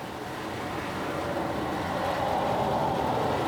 Soundscapes > Urban
A evening recording from a semi-open window perspective.
ambience, cars, field-recording, gentle-wind, rain, resedential